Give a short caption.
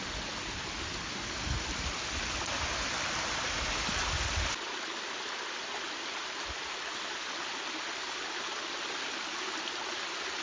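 Steady rushing of flowing water, like a stream or small rapids.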